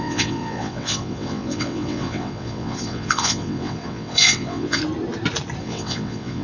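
Close-up eating sounds: scattered sharp crunches and clicks from biting and chewing crispy fried chicken, with light utensil clinks. The loudest crack comes a little over three and a half seconds in.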